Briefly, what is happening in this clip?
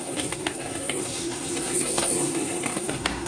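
Computer keyboard keys clicking as a password is typed, about ten short taps, over a steady electrical hum.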